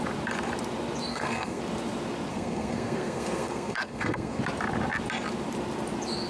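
Steady low background hum, with a cluster of sharp clicks and clinks about three and a half to five seconds in.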